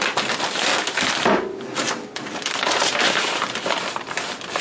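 Clear plastic vacuum-sealer bag crinkling and rustling as hands work a large rib eye steak and thyme sprigs into it. There is one heavier thump about one and a half seconds in.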